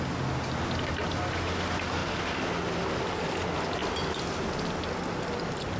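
Egg batter frying in hot oil in a wok: a steady sizzle that swells about halfway through as fresh batter is poured in, over a low steady rumble.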